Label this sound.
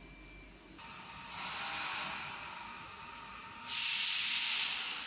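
hiss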